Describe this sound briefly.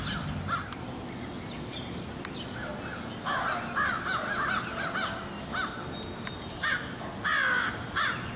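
Crows cawing over and over in bursts of harsh calls. These are mobbing calls, made as they chase and harass a hawk.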